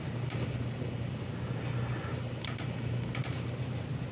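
Sharp clicks at a computer: one click, then two quick pairs of clicks, over a low steady hum.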